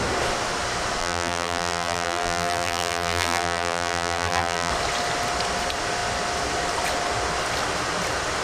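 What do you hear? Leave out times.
Steady rushing background noise of a commercial kitchen.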